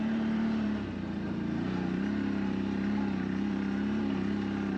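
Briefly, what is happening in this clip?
ATV engine running under way on the trail.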